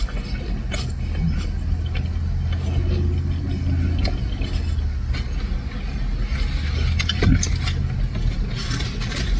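Low, steady car rumble heard from inside the cabin, with one sharp thump about three-quarters of the way through.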